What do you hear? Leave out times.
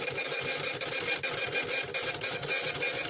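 A small machine running with rapid, continuous mechanical clicking and a steady whir.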